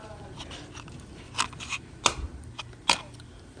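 Hands handling a cardboard game spinner card with a plastic arrow, making a few sharp clicks and taps. The two loudest clicks come past the middle, less than a second apart.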